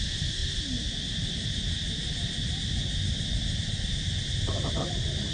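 Steady high-pitched insect drone over a low rumble, with a few faint clicks near the end.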